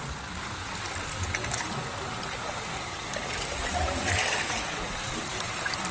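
Steady noise of sea water around a small fishing boat, with irregular low rumbles and a faint voice about four seconds in.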